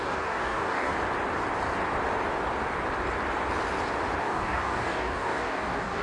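Steady rushing roar of distant road traffic, unchanging throughout, with a low rumble underneath.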